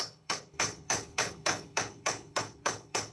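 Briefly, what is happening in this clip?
Mallet blows on metal on a 1940s Sheldon lathe spindle, knocking a part up tight with the back gear locked to hold the spindle. A few light knocks come first.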